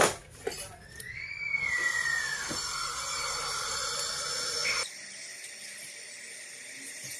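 A sharp click, then a small gas brazing torch hissing steadily as it burns on a copper refrigeration pipe joint, with a brief gliding whistle as the flame is set. About five seconds in the hiss drops suddenly to a quieter, thinner one.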